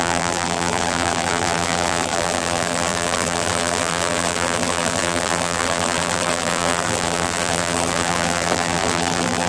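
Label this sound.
stream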